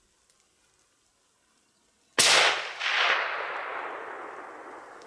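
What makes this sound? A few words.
rifle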